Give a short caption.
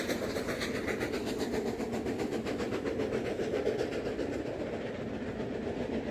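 Steam-hauled passenger train passing close by: a steady rumble of coaches rolling over the rails with the clatter of wheels on the track.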